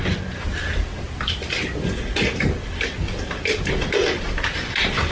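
Scattered light knocks, clicks and rustles of someone moving about a small room and handling things, with no clear voice.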